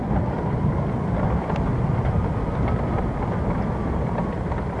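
Strong storm wind gusting through trees and buffeting the microphone with a steady low rumble. A faint siren wails slowly up and then down behind it.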